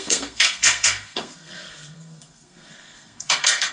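Metal hand tools clinking and clattering as they are picked up and handled: a quick run of sharp clinks over the first second and a half, then another short burst about three and a half seconds in.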